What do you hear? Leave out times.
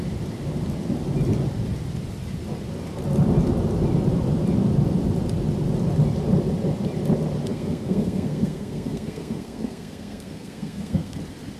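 Thunder rolling in long low rumbles over steady rain.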